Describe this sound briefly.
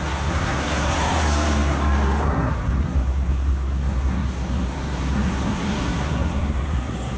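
Cars driving past on a snow-covered road, their engine and tyre noise swelling as each comes close.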